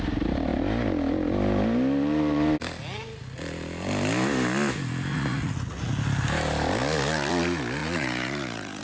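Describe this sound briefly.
Dirt bike engine revving up and down through the throttle and gear changes while riding, heard from on the bike.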